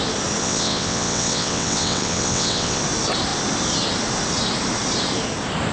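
Outdoor ambience: a pulsing high insect buzz with a few short falling bird chirps, over a steady low rumble. A single sharp click about three seconds in.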